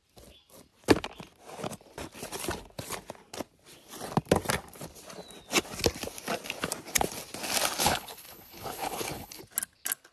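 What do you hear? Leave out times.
Cardboard boxes being opened and handled, with packing material rustled and crinkled by hand.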